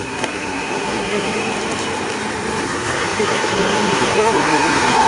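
Electric multiple unit (48WEb-021) pulling out and passing alongside the platform: a steady rumble of wheels and running gear, with a whine that strengthens near the end as it picks up speed.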